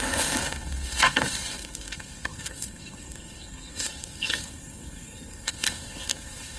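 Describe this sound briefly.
Hand pruning shears snipping dragon fruit.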